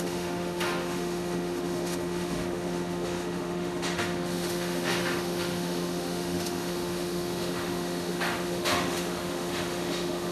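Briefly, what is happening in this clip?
Steady electrical hum from a stationary Shinano Railway 115 series electric train.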